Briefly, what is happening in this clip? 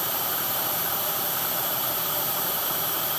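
CNC-converted Bridgeport milling machine running steadily, its half-inch three-flute carbide end mill spinning at about 2,500 rpm in a bore in hot-rolled steel. A steady hiss with a faint thin high whine.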